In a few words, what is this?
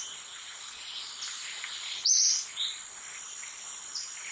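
bird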